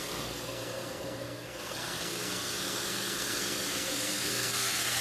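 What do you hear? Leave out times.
Air blowing from the yellow nozzles of a Build-A-Bear grooming station.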